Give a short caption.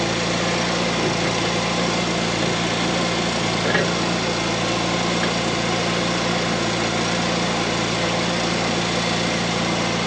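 An engine running steadily at a constant speed, with an even hiss over it that does not change.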